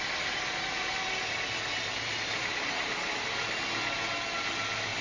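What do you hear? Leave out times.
Band sawmill running and cutting through a teak log: a steady machine noise with an even high whine from the blade in the wood.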